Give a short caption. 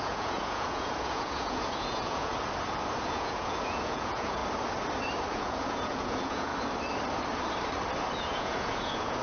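Countryside ambience.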